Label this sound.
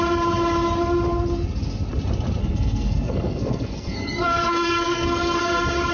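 train horn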